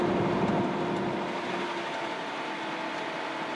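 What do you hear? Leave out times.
The ferry's engine running steadily under way: a constant hum with steady tones.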